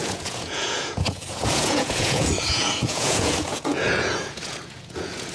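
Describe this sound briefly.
Rustling, scraping and scattered knocks from a person crawling and working in a cramped attic among foil-wrapped ducts and metal conduit.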